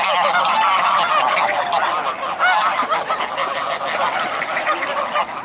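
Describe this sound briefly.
A group of greylag geese honking and gabbling without a break.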